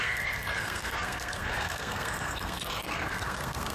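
Campfire crackling faintly over a steady outdoor background hiss, with a few soft ticks. A louder sound dies away in the first half-second.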